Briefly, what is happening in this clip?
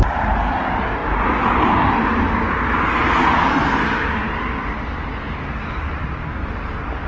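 Street traffic.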